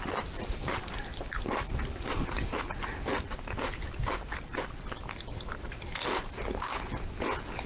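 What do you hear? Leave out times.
A person chewing crunchy fried food: a steady run of crisp crunches and wet mouth clicks.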